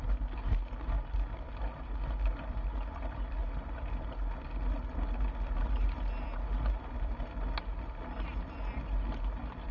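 Wind buffeting and rolling rumble picked up by a GoPro on a moving bike crossing a grassy path, a steady low rumble with two sharp clicks, one near the start and one near the end.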